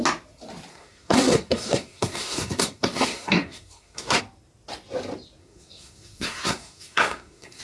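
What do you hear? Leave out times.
Kitchen handling clatter: a spoon knocking in an aluminium pot and plastic jars and lids being handled.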